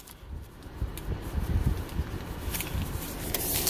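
Low, irregular rumbling handling noise from a phone being moved about, with light rustling near the end as bagged comics are handled.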